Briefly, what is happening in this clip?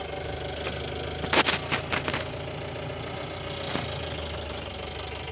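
Mahindra Supro's engine idling steadily.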